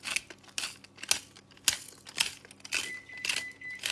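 Black pepper grinder being twisted, a gritty crunching stroke about twice a second. About three seconds in, a steady high beep starts and holds: the oven signalling that it has finished preheating.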